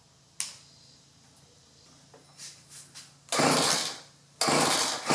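Poulan 445 Pro pole saw's small two-stroke engine being pull-started: after a click and a few light ticks, it fires loudly about three and a half seconds in for under a second and drops away, then fires again about a second later and keeps running.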